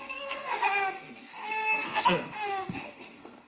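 Baby laughing in high-pitched squeals, in two bouts, the second longer.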